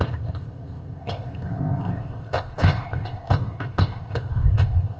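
A light plastic football being kicked and bouncing on concrete: a string of sharp thuds at uneven intervals, the loudest a little before the middle, followed by a few more in quick succession.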